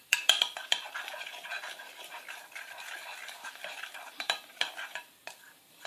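Metal spoon stirring glue and liquid starch in a glass measuring jug as the mixture thickens into slime. There are sharp clinks of spoon on glass in the first second and again near the end, with a steady stirring scrape in between.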